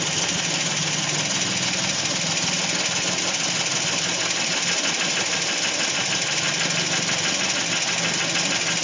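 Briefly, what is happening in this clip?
Daihatsu Ayla engine idling steadily under the open bonnet while its charging system is tested; this engine ran short of oil.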